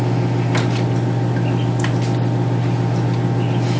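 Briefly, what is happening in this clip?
Warm-air blower feeding a pelican recovery cage, running with a loud steady low hum.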